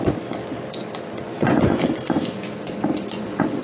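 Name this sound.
ratchet wrench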